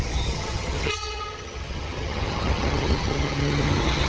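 Mercedes-Benz coach bus pulling away and passing close, a short horn toot about a second in, then its engine rumble growing louder as it comes alongside near the end.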